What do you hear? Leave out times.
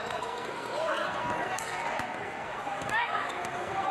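Basketball game sounds on a hardwood court: the ball bouncing, sneakers squeaking in many short chirps, and players and spectators talking and calling out throughout.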